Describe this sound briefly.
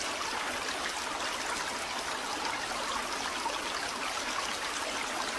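Aquarium sponge filters bubbling: air bubbling up through the water with a steady, unbroken watery trickle.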